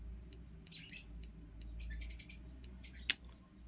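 Soft, irregular clicks of a Flipper Zero's directional pad as a thumb presses it repeatedly to scroll down a menu, with light rustling of the hand on the device. One sharper, louder click comes just after three seconds in.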